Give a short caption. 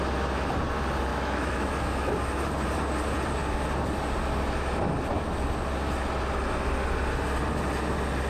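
Kobelco SK210LC excavator's diesel engine and hydraulics running steadily as the machine works on a soil heap, with occasional metal clanks.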